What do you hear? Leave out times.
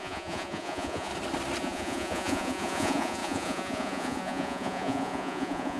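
Suzuki DT 140 two-stroke outboard pushing a speedboat at full speed past the listener.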